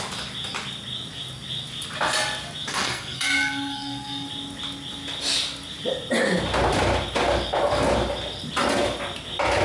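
Scattered knocks and clatters over a steady high insect chirping, with a louder low rumbling noise from about six seconds in.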